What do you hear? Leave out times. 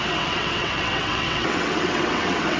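Large log band sawmill running with a steady machine noise.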